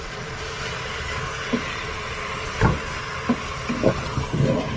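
Chicken pieces frying in the bowl of a Cookeo electric multicooker, a steady soft sizzle as the meat browns. A few light knocks of the stirring utensil against the bowl come about three and four seconds in.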